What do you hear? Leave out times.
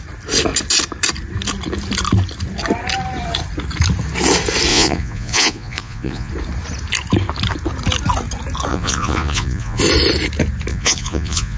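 A person chewing and biting chicken leg curry with rice, eaten by hand: irregular wet mouth clicks and smacks, with a few longer noisy bursts of chewing.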